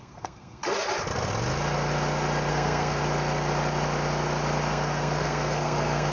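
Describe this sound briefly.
Ariens Zoom 42 zero-turn mower: a few light clicks.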